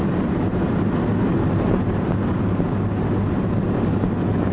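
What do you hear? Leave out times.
Car engine and road noise heard from inside the cabin while driving, a steady drone with a low hum.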